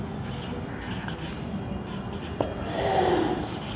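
Marker pen writing on a whiteboard: quiet scratchy strokes, with a brief click a little past halfway and slightly louder strokes just after.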